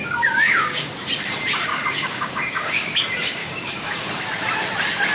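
Birds calling and chirping: short notes and whistled phrases that rise and fall, over a steady high hiss.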